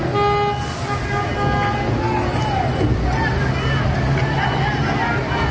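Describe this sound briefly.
Car horns honking over people shouting.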